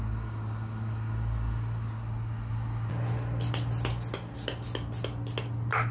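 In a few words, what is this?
makeup brush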